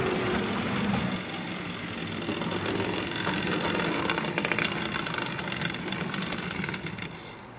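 OO gauge model train running on the layout track: a steady electric-motor whir with the wheels clicking over rail joints as the model Class 35 Hymek diesel approaches, then the running sound fades as it stops near the end.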